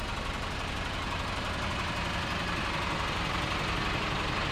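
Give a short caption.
Diesel engine of a Scania Fencer F1 single-deck bus idling steadily, with a continuous low hum.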